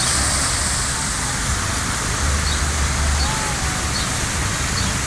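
Outdoor city-park ambience: a steady hiss with uneven low rumble, like wind on the microphone over distant traffic, and a few faint short bird chirps.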